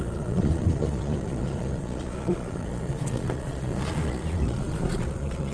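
Small boat's motor running steadily, with a few short knocks.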